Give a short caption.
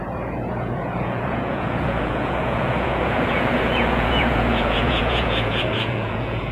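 Vehicles passing on the road below.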